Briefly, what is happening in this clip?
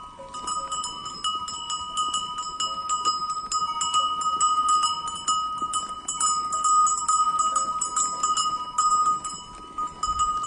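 Many bells on a flock of sheep jingling and ringing together as the animals walk, with lots of small clinks over steady ringing tones.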